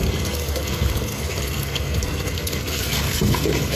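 Cold tap water running into a steel pot of cooked somen noodles in a stainless steel sink, a hand swishing the noodles to cool them. Two brief louder thumps about three and a half seconds in.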